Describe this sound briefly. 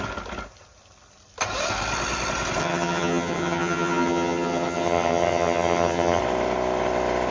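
Mercury 1500 150 hp inline-six two-stroke outboard being started.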